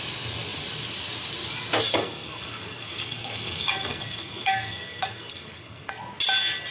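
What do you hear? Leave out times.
Liver frying in oil in a metal pot sizzles as a wet blended green masala paste is added.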